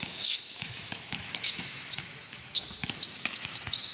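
Basketball being dribbled hard on an indoor court, a quick run of bounces, with sneakers squeaking on the floor on and off as players cut and defend.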